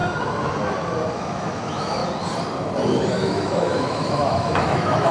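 Electric 2WD RC cars running on the indoor track: a high motor whine that rises in pitch as a car accelerates, over steady running noise, with a sharp click about four and a half seconds in.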